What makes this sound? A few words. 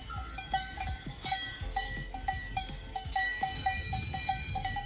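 cowbell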